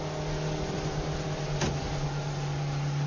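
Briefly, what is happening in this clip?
Small battery-powered toy motor humming steadily.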